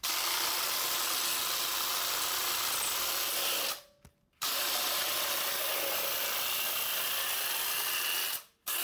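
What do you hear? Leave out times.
DeWalt DWASHRIR shear attachment driven by a DeWalt cordless drill, cutting through a galvanized steel channel.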